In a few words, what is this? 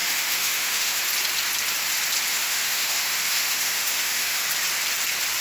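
rain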